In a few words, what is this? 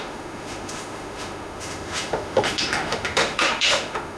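hand tools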